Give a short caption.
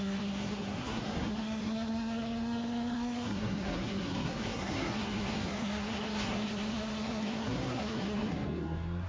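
Big-turbo Audi A3's engine heard from inside the cabin during a hard run.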